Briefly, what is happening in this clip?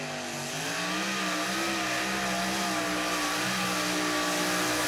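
Super modified two-wheel-drive pulling tractor's engine at full throttle under load while pulling the sled.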